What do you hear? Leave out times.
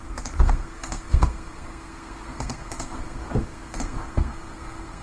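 Irregular clicks and taps of a computer keyboard and mouse, scattered throughout with a few heavier knocks, over a faint steady hum.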